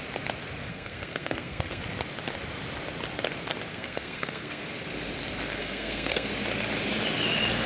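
Steady rain pattering on an umbrella overhead, with many single drops ticking on the canopy. From about five seconds in, a motor vehicle passes on the wet road, its engine rumble rising and loudest around seven to eight seconds.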